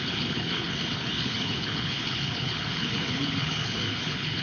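Forest ambience: a steady high-pitched insect drone with a fast, even pulsing, over a low steady rumble.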